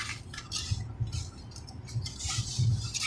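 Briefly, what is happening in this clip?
Takeout food containers and wrappings being handled: irregular rustling, crinkling and light clicking of foam and paper packaging.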